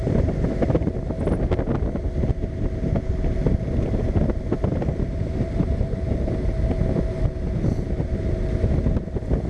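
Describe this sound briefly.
Paramotor engine and propeller running steadily in flight, a constant engine tone mixed with heavy wind noise on the microphone.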